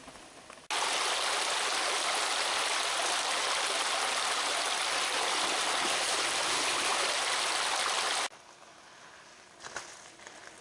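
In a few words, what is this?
stream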